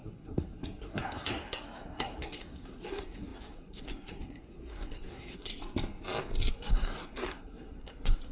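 Irregular metal clicks and clinks from tools and bicycle rear-hub parts being handled, with a louder knock about six and a half seconds in.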